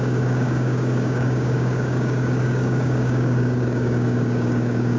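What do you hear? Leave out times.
Floatplane's piston engine and propeller running at a steady, loud drone as the plane lifts off the water and climbs.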